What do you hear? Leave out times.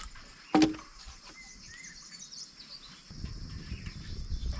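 Outdoor ambience of small birds chirping over a steady high insect drone.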